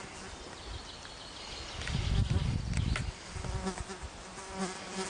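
An insect buzzing close by, a faint steady low hum that holds its pitch and fades out shortly before the end. A louder low rumble on the microphone about one and a half to two and a half seconds in, with a couple of faint clicks.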